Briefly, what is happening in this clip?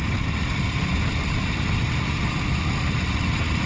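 1929 Harley-Davidson JDH two-cam F-head V-twin running under way, with wind and road rush.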